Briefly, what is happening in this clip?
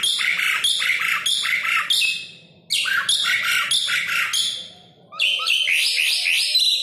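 Asian pied starling (Gracupica contra) singing.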